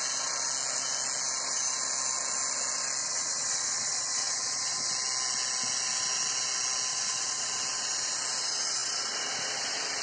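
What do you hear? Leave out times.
Electric angle grinder running steadily with its disc pressed against a rusty brake disc on the car's hub, grinding the rust off the braking surface.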